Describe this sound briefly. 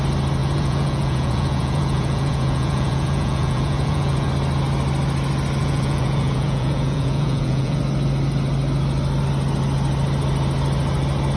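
Robinson R44 Raven II helicopter in cruise, heard from inside the cabin. Its six-cylinder Lycoming piston engine and rotors make a loud, unbroken drone with a strong steady low hum.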